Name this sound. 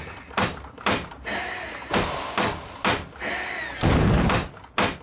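door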